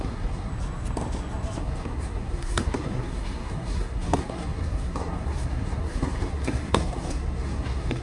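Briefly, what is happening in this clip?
Tennis rally on a clay court: a racket striking the ball and the ball bouncing make scattered sharp pops, over a steady low rumble.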